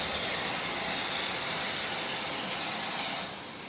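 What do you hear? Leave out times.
GWR Castle-class steam locomotive 5043 Earl of Mount Edgcumbe and its coaches drawing in alongside the platform.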